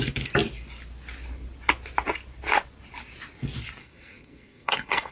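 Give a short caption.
Handling noise from a plastic toy RC rock-crawler car and its pistol-grip remote: irregular clicks and taps with plastic rustling.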